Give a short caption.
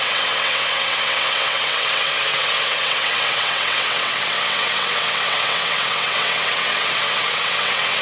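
KYMCO motorcycle engine idling steadily, heard at the exhaust muffler, its speed wavering slightly a few times.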